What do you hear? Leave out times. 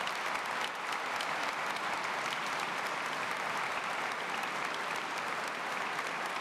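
Large audience applauding.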